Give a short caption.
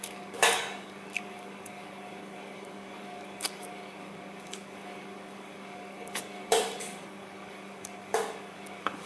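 Eating by hand from ceramic plates.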